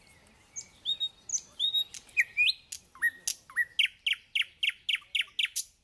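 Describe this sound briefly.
Nightingale singing: soft twittering.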